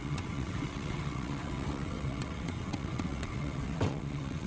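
Steady low mechanical rumble, with light clicks and one sharp knock about four seconds in.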